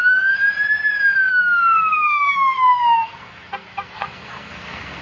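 An emergency vehicle's siren sounding one long wail: the pitch climbs to a peak about half a second in, then slides down and cuts off suddenly about three seconds in.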